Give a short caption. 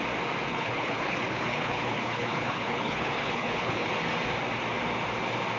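Diesel engine of a Volvo B11R double-decker coach running steadily at low revs as the bus moves slowly, under a steady rushing noise.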